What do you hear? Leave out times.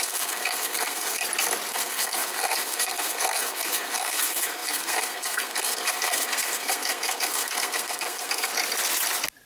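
Hand carving tool cutting texture into the side of a cherry bowl.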